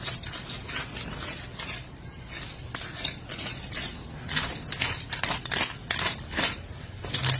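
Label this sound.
weeding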